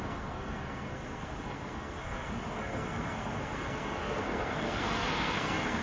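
Jet engine noise from a departing Airbus A320neo's Pratt & Whitney PW1100G geared turbofans, heard from the ground as the airliner climbs away: a steady distant rumble with a faint thin whine, and a brief swell of hiss about five seconds in.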